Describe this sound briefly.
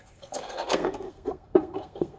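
Packing material being handled as statue parts are unpacked: irregular rubbing, scraping and rustling.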